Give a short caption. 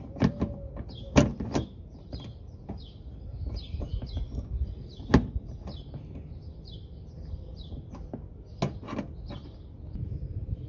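Small birds chirping over and over, with a few sharp metallic clicks and knocks from a socket wrench on a universal-joint extension as a bolt is worked loose in the wheel arch.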